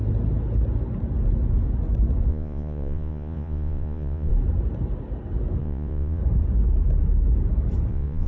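Steady low rumble of a car's engine and tyres heard from inside the cabin while driving, with a few faint clicks near the end.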